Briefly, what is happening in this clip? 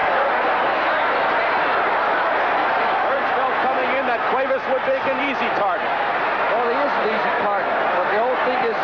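Arena crowd's steady din of many voices shouting and cheering at a live boxing match.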